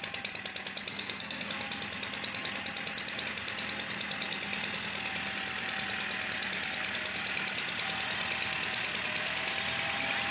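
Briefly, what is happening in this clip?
Massey Ferguson 275 tractor's three-cylinder diesel engine running steadily with a fast even throb as it puddles a flooded paddy field, growing slowly louder as it comes closer.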